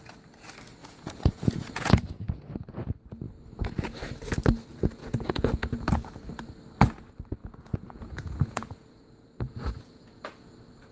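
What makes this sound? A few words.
tool handling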